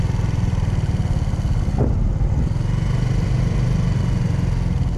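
Suzuki Big Boy 250 motorcycle engine running steadily while riding at road speed, with wind rushing over the microphone.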